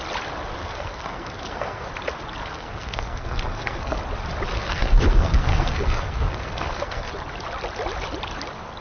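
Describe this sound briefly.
Aquarium water trickling and bubbling steadily, with fine crackling, from the tank's filter or aeration. A few low thumps come through.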